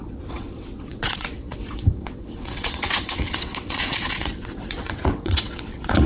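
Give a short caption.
Trading-card pack wrappers being torn open and crinkled, in bursts of rustling with short pauses and a few sharp taps.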